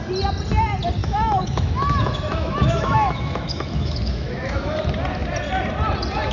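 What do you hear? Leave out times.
Basketball game on a hardwood gym floor: a ball dribbling, sneakers squeaking and players' voices.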